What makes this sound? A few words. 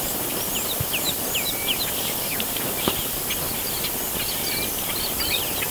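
bird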